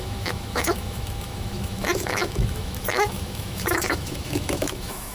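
Short pitched chirps from a small animal, about six of them spread out, over a low steady hum.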